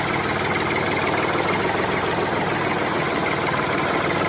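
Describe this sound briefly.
Birds chirping.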